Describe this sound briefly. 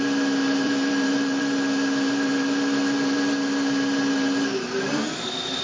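Spindle of a Sharnoa HPM30 vertical machining center running steadily at 4,000 rpm with a steady whine.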